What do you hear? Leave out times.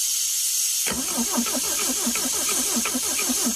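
A vacuum hisses steadily as it sucks on the fuel pump outlet hose.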